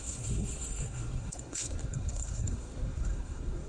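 Wind rumbling on the microphone, with a few sharp crunches in the middle as cats chew dry kibble from a plate.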